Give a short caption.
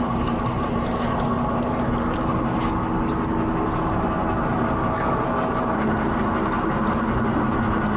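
Boat engine running steadily at idle, a low hum of constant tones.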